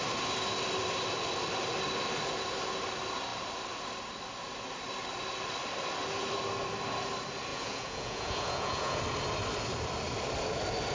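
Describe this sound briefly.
Boeing 767's twin turbofan engines whining as the airliner taxis round in a turn on the runway: steady high whine tones over a rushing hiss.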